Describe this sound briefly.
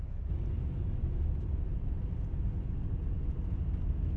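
Heavy truck driving on a motorway, heard inside the cab: a steady low rumble of engine and tyres.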